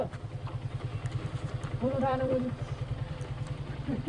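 Motorcycle engine idling with a steady, fast, even low pulse. A short voice is heard about two seconds in.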